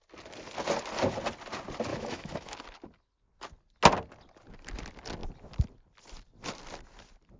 Antigonos, Greece - Talking to an old woman